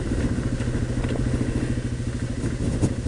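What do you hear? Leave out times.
Yamaha XT225's air-cooled single-cylinder four-stroke engine running while the bike is ridden along a gravel road, the engine note stepping between gears.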